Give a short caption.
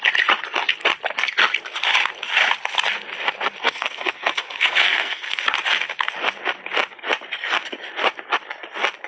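Frozen layered ice cake crunching as it is bitten and chewed in big bites: a dense run of sharp, crackling crunches with no pause.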